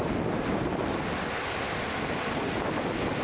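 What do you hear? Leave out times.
Sea surf breaking and washing up a sandy beach in a steady rush, with wind blowing across the microphone.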